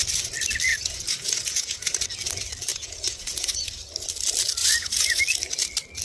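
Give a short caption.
Dry leaves and soil rustling and crackling as fingers pick dead leaves and dirt off a clump of succulent rosettes and roots.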